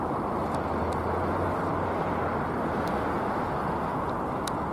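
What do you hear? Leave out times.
Steady outdoor roar of distant road traffic.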